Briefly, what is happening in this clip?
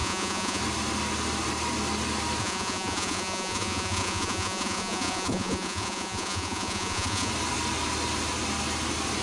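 Large band sawmill running steadily as its blade saws through a big log on the carriage, with a constant high whine over a low machine hum.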